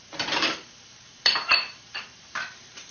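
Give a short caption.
Sliced onions sizzling quietly as they sauté in butter in a frying pan.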